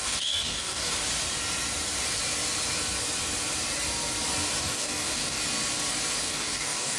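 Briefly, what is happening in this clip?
Steady hiss of machinery running in a workshop, with faint steady hums underneath.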